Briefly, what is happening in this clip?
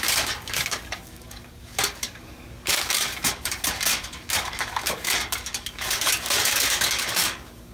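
Aluminium foil crinkling and crackling under hands handling meat on it, in two spells of dense crackles.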